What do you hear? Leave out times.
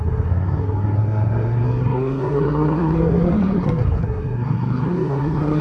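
2023 Indian FTR Sport's 1203 cc V-twin through its stock exhaust, ridden hard.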